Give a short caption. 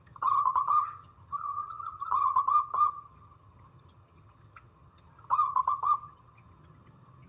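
Zebra dove (perkutut) singing.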